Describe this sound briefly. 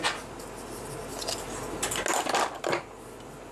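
Hand-held cutting tool scraping into a clear plastic fountain-pen part spinning on a small bench lathe, in short irregular strokes with sharp clicks.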